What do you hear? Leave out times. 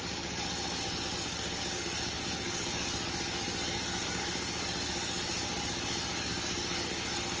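Portable band sawmill's engine running steadily as the saw head travels along the log, cutting a board.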